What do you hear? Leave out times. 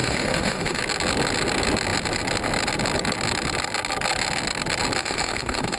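Airflow rushing over the wing-mounted camera's microphone as a tandem hang glider glides in low to land.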